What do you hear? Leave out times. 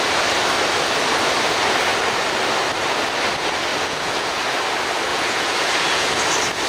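Ocean surf breaking on a sandy beach: a steady wash of waves that eases briefly a few times, with wind on the microphone.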